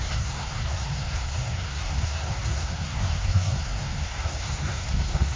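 Steady outdoor background noise: a low rumble with a faint hiss above it, with no distinct events.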